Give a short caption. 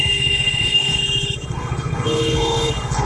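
Car horns honking.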